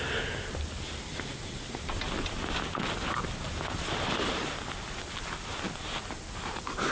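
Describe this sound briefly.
Soft whispering between two people.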